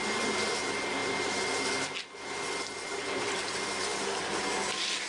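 Potter's wheel running steadily with a continuous motor whir while wet clay turns on it, dipping briefly a little under two and a half seconds in.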